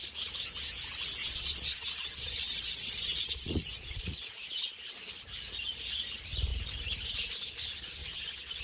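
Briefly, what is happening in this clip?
A flock of budgerigars chattering and chirping continuously in a dense, high warble, with a few short low thumps underneath.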